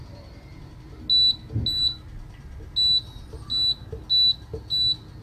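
Redmond multicooker's control panel beeping as its buttons are pressed: six short, high beeps at uneven intervals, each with a faint click of the button, while the steam mode and its cooking time are being set.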